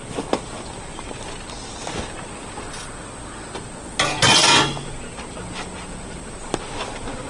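Scattered light metallic clinks and taps from hand work on a stopped circle sawmill blade and its mandrel, with one loud rasping scrape about half a second long a little past halfway through.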